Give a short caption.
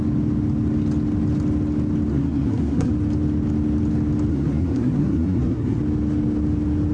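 Cabin noise of a Boeing 787-9 on takeoff.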